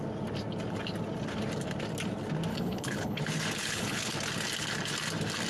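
Paper being handled and crinkled in the hands, with a few light clicks at first, then a steadier crinkling that grows louder over the second half.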